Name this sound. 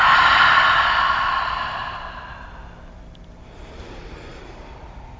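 breathing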